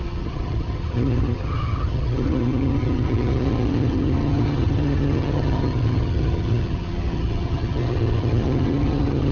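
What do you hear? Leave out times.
Porsche 911 (993) 3.6-litre air-cooled flat-six heard from inside the cabin under hard acceleration. It climbs in pitch through each gear and drops back at each upshift, several times over, over a steady rumble of tyre and road noise.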